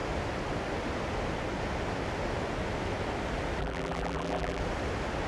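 Steady rush of water pouring through a dam spillway, an even noise without breaks or distinct events.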